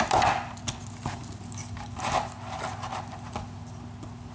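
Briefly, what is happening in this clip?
Clear plastic packaging rustling and crinkling as a small metal phone tripod is handled and its legs spread.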